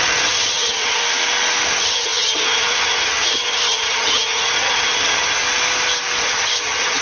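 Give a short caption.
Electric angle grinder running with a steady high hum, its pitch sagging briefly now and then as the disc is pressed into water buffalo horn. Rasping grinding noise rides over the hum while the horn is shaped into a karambit blade.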